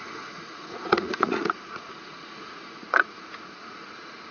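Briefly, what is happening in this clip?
Underwater sound through a camera housing.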